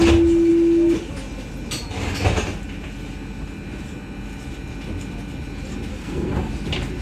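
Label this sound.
tram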